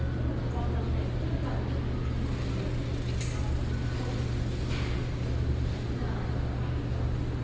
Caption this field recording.
At the university, Bicycle sound, Footsteps, Bell sound